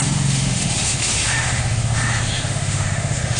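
A small engine running steadily nearby, a low pulsing drone that cuts off near the end. A few rustles and splashes from water hyacinth being handled, and faint bird chirps, lie on top.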